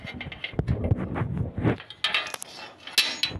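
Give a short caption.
A door being opened.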